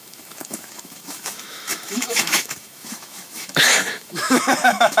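A person laughing: a loud sudden outburst about four seconds in, then a quick run of ha-ha pulses.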